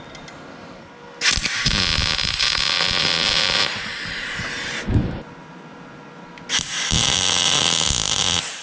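Wire-feed welder tack welding a steel bracket: two bursts of steady arc crackle, the first about two and a half seconds long starting about a second in, the second about two seconds long near the end. A short low thud falls between them.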